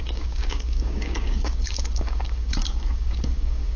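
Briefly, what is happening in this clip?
Close-miked chewing and biting of orange chicken.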